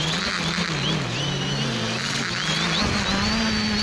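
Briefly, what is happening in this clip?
X550 quadcopter's electric motors and propellers droning from close by, the pitch repeatedly rising and falling as the throttle changes, with a thin high motor whine above and a few brief bursts of hiss.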